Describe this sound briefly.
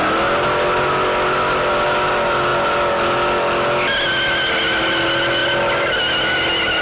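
A car doing a burnout.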